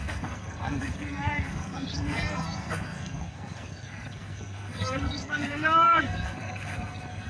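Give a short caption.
People's voices calling out across an open field, heard in short scattered bursts.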